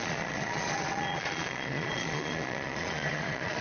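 Steady indoor room noise: a low hum and even hiss with a few faint steady tones, and a single sharp click about one and a half seconds in.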